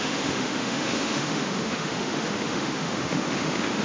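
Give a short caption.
Steady rushing noise of a flash-flood surge of muddy water pouring down a channel.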